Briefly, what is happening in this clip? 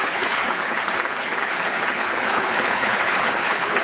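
Large audience applauding: dense, steady clapping from many hands that cuts in suddenly.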